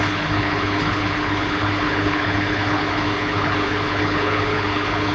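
Steady mechanical hum with a constant low tone under an even hiss, unchanging throughout.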